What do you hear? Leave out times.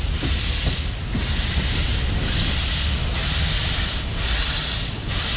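Steam locomotive working.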